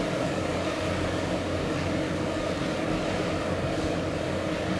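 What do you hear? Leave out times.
Kershaw tie crane running steadily while its grapple arm works over the track.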